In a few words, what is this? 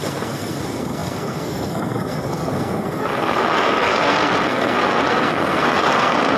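scream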